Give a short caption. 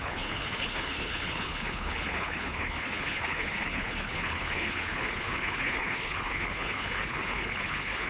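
Diesel engine of a heavy tractor-trailer running as the truck creeps across a ro-ro ship's steel car deck: a steady, loud rumble with a faint high whine that comes and goes.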